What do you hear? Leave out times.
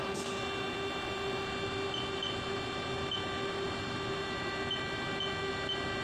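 Haas DT-2 CNC drill/tap/mill machining centre running a cycle: a steady whine with many short high ticks and a few sharp knocks.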